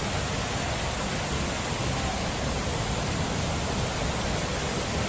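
Baklai waterfall's falling water: a loud, steady rushing noise with no break.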